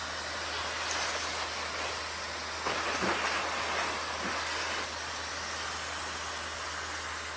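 Handheld hair dryer running: a steady rush of blown air over a low motor hum, briefly louder about two and a half seconds in.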